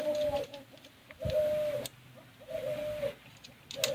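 A bird's repeated low calls: three drawn-out notes about a second and a quarter apart, each held level and then falling at its end.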